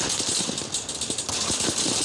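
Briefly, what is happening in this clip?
A rapid run of thuds and knocks from a gymnast's sprinting run-up and take-off and landing on a double mini-trampoline.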